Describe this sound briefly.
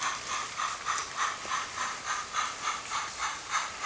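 Garden-railway model steam tank locomotive running.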